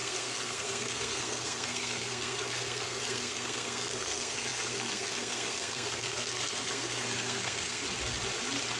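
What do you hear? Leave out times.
Chopped cabbage, carrots and chicken sizzling in a frying pan, a steady hiss.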